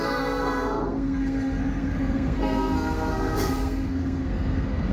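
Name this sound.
freight train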